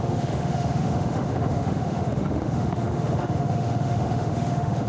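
Small fishing boat's engine running steadily at constant speed: an even drone with a steady whine on top.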